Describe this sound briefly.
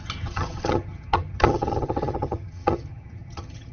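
A plastic comb drawn through stiff, mousse-set wig hair while hands smooth it down.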